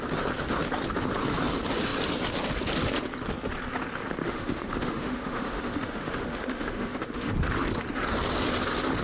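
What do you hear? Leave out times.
Mountain bike rattling over a rough stony trail, its tyres crunching on loose rock. Gusts of wind buffet the camera microphone several times.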